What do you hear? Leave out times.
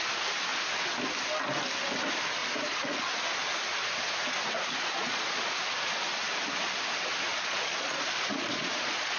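Steady hiss of running water, with faint voices now and then.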